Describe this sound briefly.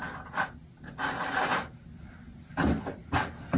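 Rustling and clattering as someone handles things while getting dressed.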